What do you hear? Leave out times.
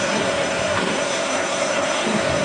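ShopBot CNC router running a vinyl-cutting job: a loud, steady whirring hum with a steady whine over it. Lower motor whines rise and fall in pitch underneath as the gantry moves the blade.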